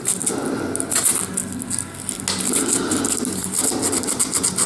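A thin folded strip of 220-grit sandpaper rubbed back and forth through a small hole in a laser-cut wooden part: light, irregular scratchy strokes, with one sharper click about two and a half seconds in. It is smoothing the hole's edges and taking off the laser-cut residue so that sliding parts run with less friction.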